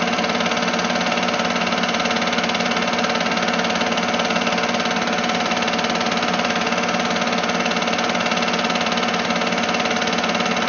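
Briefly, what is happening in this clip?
8mm film-loop projector running steadily: an even mechanical drone from its motor and film mechanism, holding the same level throughout.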